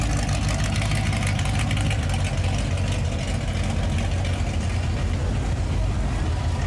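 Classic cars cruising slowly past at low speed, their engines running with a steady, deep rumble.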